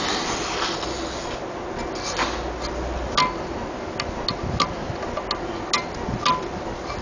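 Irregular sharp clicks and taps from an antique Willcox & Gibbs sewing machine being handled at the needle and presser foot. The clicks come mostly in the second half, some ringing briefly, with a soft rustle near the start.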